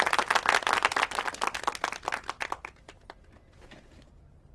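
A small group of people applauding, the clapping dying away about three seconds in, followed by a few faint clicks.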